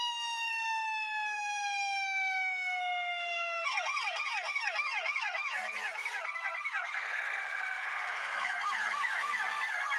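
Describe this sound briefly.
Several fire-truck sirens sounding at once.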